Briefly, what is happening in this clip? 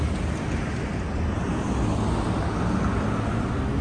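Road traffic on a seaside road: a steady hum of cars.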